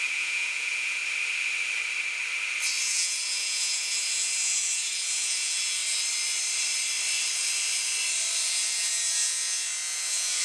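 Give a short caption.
A few clicks and knocks of wood being handled.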